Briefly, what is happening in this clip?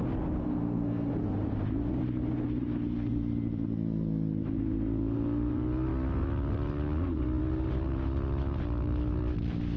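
KTM Duke 390's single-cylinder engine running hard at high road speed on a mostly steady throttle.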